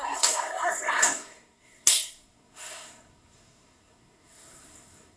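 A woman's voice calling out loudly for about a second and a half, then a single sharp clap near the middle. After that come two heavy breaths out as she catches her breath after a high-intensity interval.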